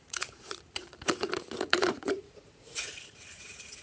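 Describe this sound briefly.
Hands working glossy slime and its add-ins in plastic trays, making bursts of sticky crackling and crinkling.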